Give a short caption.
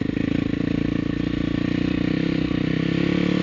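Yamaha YZ426F single-cylinder four-stroke dirt bike engine ridden hard, its note rising and falling in repeated sweeps as it revs up and shifts gears.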